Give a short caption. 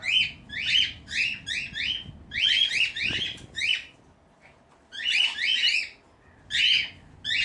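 Cockatiels calling: many short, high calls in quick runs of several.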